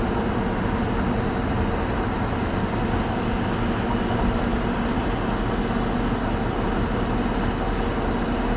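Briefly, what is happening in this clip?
Steady road drone of a car cruising on a highway, heard inside the cabin: tyre and wind noise with a faint engine hum that drifts slowly in pitch.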